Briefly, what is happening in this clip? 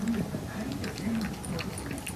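A cat eating dry kibble from a ceramic bowl: faint, scattered crunches and clicks.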